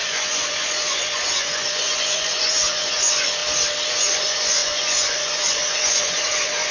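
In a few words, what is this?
angle grinder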